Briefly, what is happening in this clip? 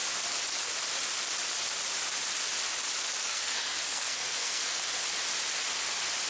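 Heavy, wind-driven tropical downpour: a loud, dense, unbroken hiss of rain pouring onto tiled roofs and the street.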